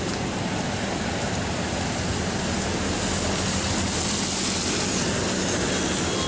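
Steady hiss of rain falling outdoors, with a faint low hum underneath, and a sudden low thump right at the end.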